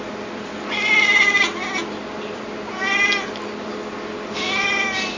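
Siamese cat meowing three times, each a drawn-out call, the middle one the shortest.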